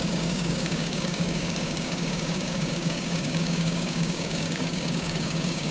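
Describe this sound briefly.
Homemade Pelton wheel spinning at high speed with no load, driven by a garden-hose water jet: a steady hum from the spinning wheel over the hiss and splatter of water spraying off its buckets.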